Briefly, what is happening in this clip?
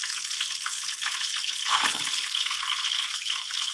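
Tulingan (frigate tuna) deep-frying in hot oil in a wok: a steady sizzle with scattered pops and crackles, and a few louder sudden spatters.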